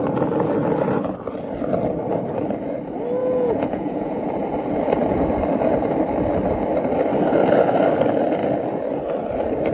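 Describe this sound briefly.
Skateboard wheels rolling over asphalt: a steady, rough rumble that keeps going.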